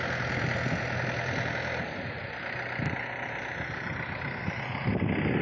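Farm tractor's diesel engine running steadily under the load of a heavily overloaded trolley. A few low thumps on the microphone, the loudest about four and a half seconds in.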